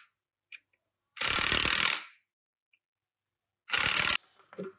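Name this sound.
impact driver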